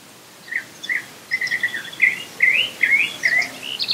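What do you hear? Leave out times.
Small birds chirping in quick runs of short, high notes, in several bouts with brief lulls between them.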